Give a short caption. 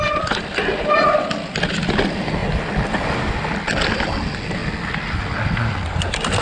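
Mountain bike rolling fast down a rocky dirt trail, heard from a handlebar-mounted camera: steady tyre rumble and rattling from the bike.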